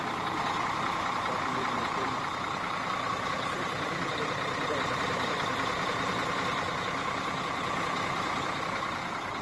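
Heavy truck diesel engine idling steadily close by.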